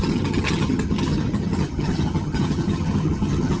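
Skip White 551 hp stroker small-block Chevrolet V8 in a Donzi 16 boat running steadily at idle on its first start-up, smooth and quiet.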